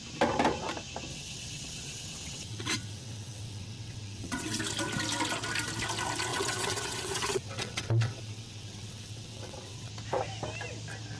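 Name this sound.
pouring water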